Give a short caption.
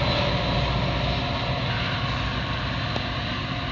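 Metra commuter train with an F40PH diesel locomotive approaching and passing.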